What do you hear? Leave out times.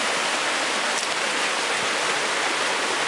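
Shallow creek water rushing and splashing over rocks, a loud, steady rush.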